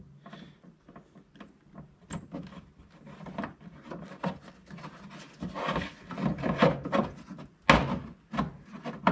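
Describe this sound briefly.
Handling noise of plastic and wiring: rubbing, scraping and irregular clicks as wire connectors are pushed onto a rocker switch and the switch is worked into a plastic dash panel.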